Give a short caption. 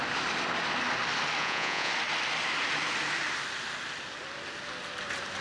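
Cars driving past on a wet, slushy street: tyre hiss on the wet road swells and fades as each car goes by, over low engine sound.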